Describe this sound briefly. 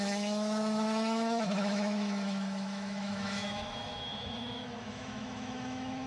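Rally cars with turbocharged four-cylinder engines driven flat out on gravel stages, one car after another.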